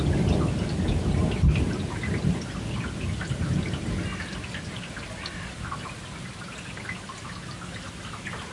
Rain with Thunder and Crow window atmo
atmo, birds, crow, field-recording, germany, nature, rain, summer, thunder, window